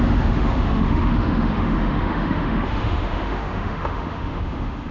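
Steady rushing road-traffic noise, heaviest in the low end.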